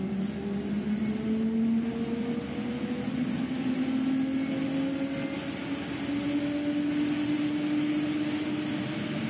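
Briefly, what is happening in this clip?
Electric traction drive of an Ikarus-Ganz 280.94 trolleybus whining as it accelerates.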